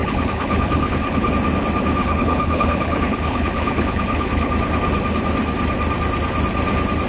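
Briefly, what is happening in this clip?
Shakti Farm paddy thresher running steadily while threshing paddy, driven by a Sonalika DI 42 RX tractor's 42 hp diesel engine: a steady high whine over a fast, even low beat.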